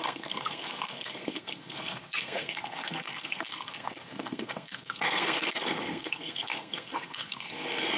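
A person biting into and chewing a crispy fried chicken drumstick, with many short crunches of the fried breading. The crunching gets denser about halfway through.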